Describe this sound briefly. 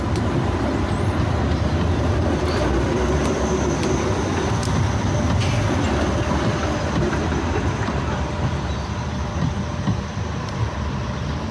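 Sheffield Supertram tram running on rails.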